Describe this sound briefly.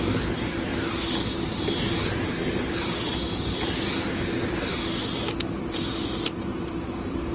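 Dryer vent cleaning vacuum running steadily, with a rushing air noise over a constant hum. A thin whistle wavers above it for a while, and the air noise swells and fades in a repeating pattern.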